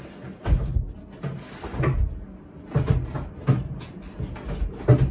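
A series of irregular knocks and clunks, about seven in all, from objects being handled and bumped during cable work at a desk. The last, near the end, is the loudest.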